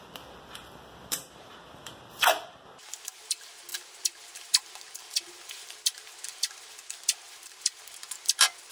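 Short, sharp clicks and taps, about three a second, from strips of blue painter's tape being handled and pressed onto the edge of a mirror, with a louder knock near the end.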